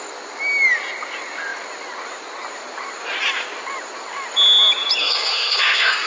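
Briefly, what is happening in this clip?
Several wild birds calling over a steady background hiss.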